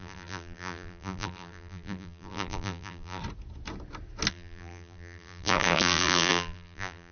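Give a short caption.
Small metallic clicks and ticks of a hex screwdriver turning out a screw in an aluminium chassis frame.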